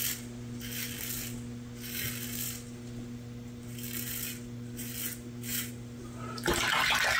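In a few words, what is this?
safety razor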